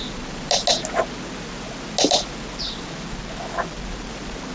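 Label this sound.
computer mouse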